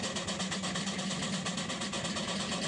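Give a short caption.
Steam traction engines working hard under load, their exhaust chuffing up the smokestacks in a rapid, steady beat.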